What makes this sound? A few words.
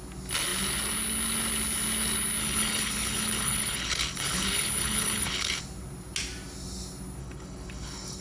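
impact wrench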